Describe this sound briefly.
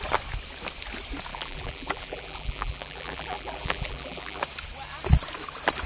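Outdoor ambience on a handheld walk: a steady high hiss throughout, with low wind buffeting and handling bumps on the microphone and scattered footstep clicks.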